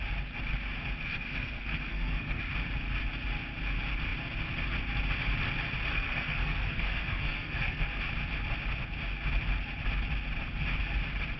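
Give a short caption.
Vehicle driving on the road.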